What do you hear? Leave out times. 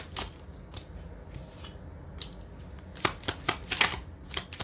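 Tarot cards being shuffled by hand: quick flurries of cards flicking and slapping against each other, coming in several spurts with short pauses between.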